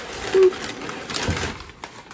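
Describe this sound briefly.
Packing material rustling and crinkling as a shipping box is unpacked by hand.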